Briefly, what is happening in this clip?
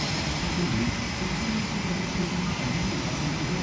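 Blue Angels F/A-18 Super Hornet jet engines running on the ground with a steady high turbine whine over a rumble.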